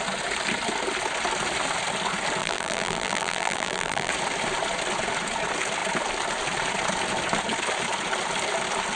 Creek, Bircza, Poland - (77 BI) Creek
Recording of a creek.
Recorded with Soundman OKM on Sony PCM D100